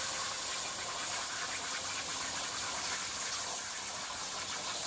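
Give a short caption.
CNC plasma cutter torch cutting through steel plate.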